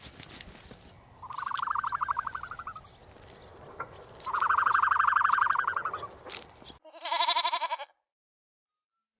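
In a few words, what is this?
goat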